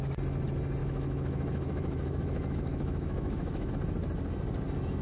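Helicopter engine and rotor running, heard inside the cabin: a steady low hum with a fast, regular pulsing hiss above it. Just before the end the sound cuts off abruptly.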